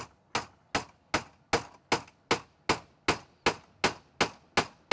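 Claw hammer driving a square wooden peg into a drilled round hole through a canoe's wooden gunwales: a steady run of sharp taps, nearly three a second.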